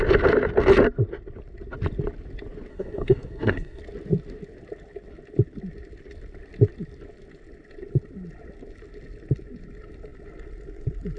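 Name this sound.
water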